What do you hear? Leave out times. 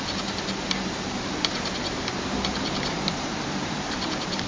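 Light, irregular clicks of fingertips tapping and swiping on an HTC Sensation 4G smartphone's glass touchscreen, over a steady low hum.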